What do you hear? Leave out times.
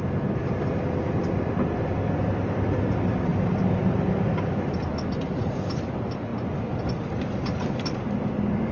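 Articulated lorry's engine and road noise heard from inside the cab while driving.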